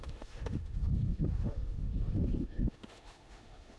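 Amateur sparring in boxing gloves: scattered glove thuds and shuffling footsteps over a heavy low rumble, which drops off sharply about three seconds in.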